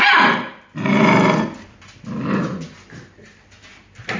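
A five-week-old Labrador puppy giving three short calls: a sharp bark right at the start, a longer, lower grumbling call about a second in, and a fainter one around two and a half seconds in.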